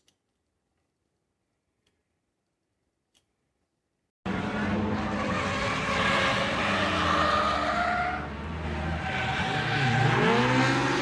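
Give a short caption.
A few faint clicks of a die-cast toy car being handled.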